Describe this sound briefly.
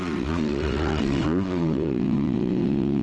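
Motocross dirt bike engine heard from a camera mounted on the bike. It revs up and falls away over and over as the throttle is opened and shut through jumps and turns.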